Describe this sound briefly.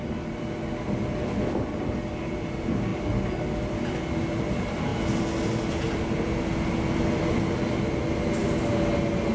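Interior running noise of an MTR IKK-train electric multiple unit between stations.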